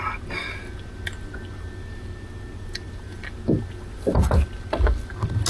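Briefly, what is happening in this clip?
Scattered clicks and knocks of handling on a bass boat deck as a caught bass is dealt with, over a constant low rumble.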